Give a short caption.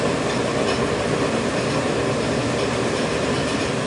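Dental (surgical) mask production machine running with a steady, dense mechanical rattle and hum.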